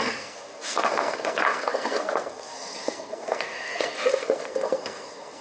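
Kitchen clatter of pans and utensils being handled, with scattered light knocks, clinks and rustles.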